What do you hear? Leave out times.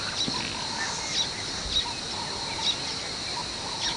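Dry-savanna ambience: a steady high drone with scattered bird calls and chirps, and a few brief low thumps.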